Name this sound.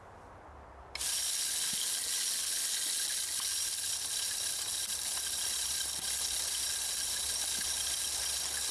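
feeder motor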